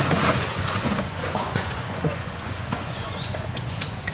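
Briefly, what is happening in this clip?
Knocks and clatter of bamboo poles as a bamboo frame is handled.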